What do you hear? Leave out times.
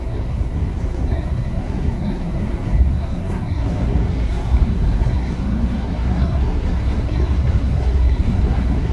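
Scania OmniCity single-deck bus heard from inside the passenger saloon while it drives: a steady low diesel rumble with the whine of its ZF automatic gearbox.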